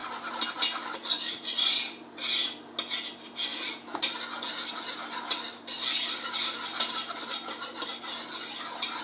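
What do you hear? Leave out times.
Wire whisk stirring flour into melted butter in a non-stick pot, its wires scraping over the pot bottom in quick, irregular strokes as the roux is mixed.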